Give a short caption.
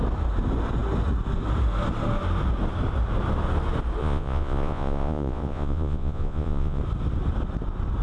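A car driving at speed on a race track, its engine and tyre noise buried under heavy wind on the microphone, steady and dense throughout.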